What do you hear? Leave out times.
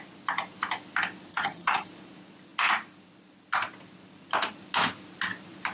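Amiga 1000 keyboard keys pressed one after another in quick runs of clicks, with short pauses between runs, as each key is tested to see that it registers.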